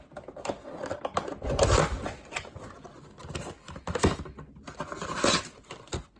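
Cardboard trading-card blaster box being opened and handled by hand: flaps folded back with scattered taps, scrapes and rustles, and sharp knocks about two seconds in and again around four seconds in.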